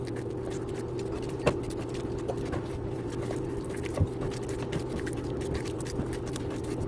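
Food being mashed by hand on a stainless-steel plate: scattered small clicks and squelches, with a louder click about one and a half seconds in and another about four seconds in, over a steady low hum.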